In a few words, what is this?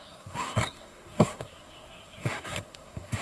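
cooking utensils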